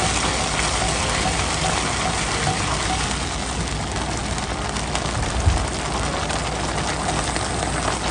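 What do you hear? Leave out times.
Thick sweet-and-sour sauce, just thickened with cornstarch, bubbling at a boil in a nonstick wok: a steady spread of small pops and bubbling, with a silicone spatula stirring through it at times.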